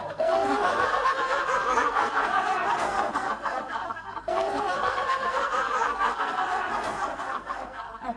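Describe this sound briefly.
A live audience laughing, mixed chuckles and snickers from many people.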